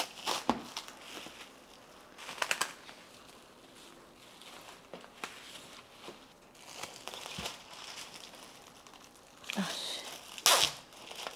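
Clear plastic cling wrap crinkling as it is peeled off a tray of ground meat, in short bursts. Near the end, plastic bags rustle and crinkle more loudly as they are handled.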